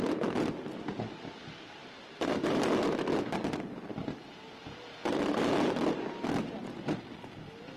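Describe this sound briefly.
Fireworks display.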